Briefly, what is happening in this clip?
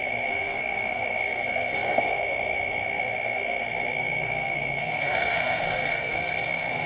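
Steady night-time ambience at a waterhole.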